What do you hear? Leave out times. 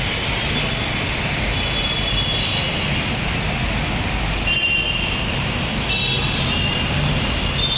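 Steady noise of traffic on a rain-soaked road, tyres hissing through water, with thin high-pitched squeals coming and going over it.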